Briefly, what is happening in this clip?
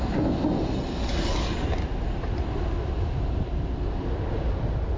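Steady low wind rumble on the microphone and road noise from a bicycle riding through city traffic.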